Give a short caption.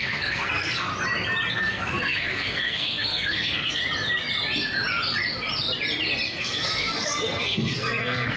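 White-rumped shamas singing without pause in a songbird contest, several birds overlapping in a dense stream of loud whistles, trills and chattering phrases.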